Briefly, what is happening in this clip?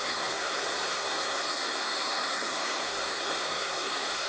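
A Typhoon 1900 handheld hair dryer blowing steadily on wet hair, a loud, even rush of air and fan.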